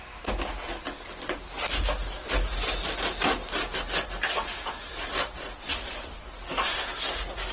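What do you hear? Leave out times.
Plaster-coated slat tip pattern being test-fitted into the open end of a riveted aluminium wing slat.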